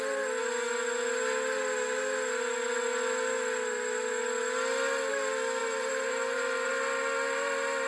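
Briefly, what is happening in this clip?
Small FPV quadcopter's electric motors and propellers whining steadily, heard from its onboard camera.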